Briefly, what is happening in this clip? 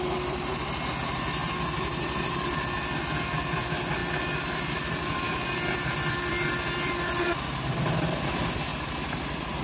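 Homemade bandsaw sawmill running, its band blade ripping acacia wood with a steady mechanical drone.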